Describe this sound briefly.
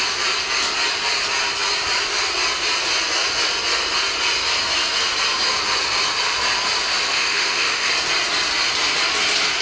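Bachmann large-scale model steam locomotive and its cars running around the track: a steady whirring running noise of motor, gears and wheels on the rails, pulsing slightly and evenly.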